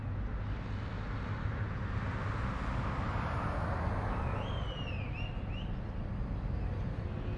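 Road traffic on a city street: a steady hum of passing cars, swelling louder as a vehicle goes by about two and a half to three and a half seconds in. A few short high chirps come about four and a half seconds in.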